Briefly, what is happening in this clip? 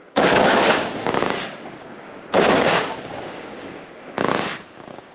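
Goliath 84-shot barrage firework cake firing.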